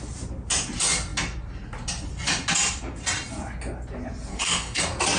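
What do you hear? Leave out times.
Short knocks and clicks of a wooden drawing board being turned and lifted on a tabletop, in three small clusters.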